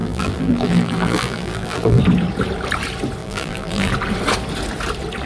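Small tour boat moving along a canal: water noise with scattered knocks, and one heavier thump about one and a half seconds in.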